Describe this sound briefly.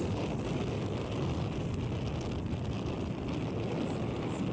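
Wind buffeting the microphone while travelling along a road: a steady low rumble of wind and road noise.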